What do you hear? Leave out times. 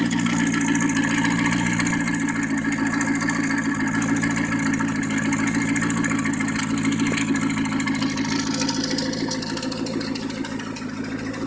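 Twin-turbocharged V8 of a 2001 C5 Corvette, with a built motor, turbo cam and STS remote-mount twin turbos, idling steadily.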